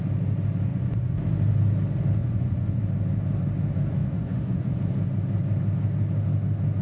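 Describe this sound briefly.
Steady low rumble of a ship's engine running.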